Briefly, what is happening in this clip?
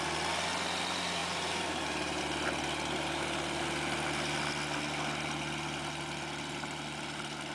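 Flight Design CTSW light aircraft's Rotax 912 flat-four engine, just started and running steadily at low power with the propeller turning.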